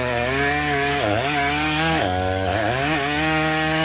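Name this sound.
chainsaw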